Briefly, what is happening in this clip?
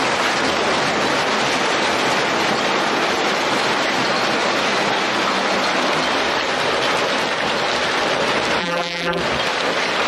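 Small hail mixed with rain pelting a wet street and sidewalk, a dense, steady patter.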